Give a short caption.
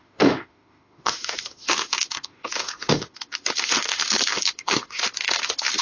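Foil wrapper of a trading-card pack being torn open and crinkled by hand.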